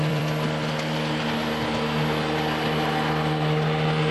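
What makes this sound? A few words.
boat motor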